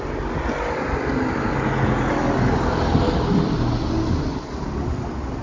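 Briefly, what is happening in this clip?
A road vehicle driving past.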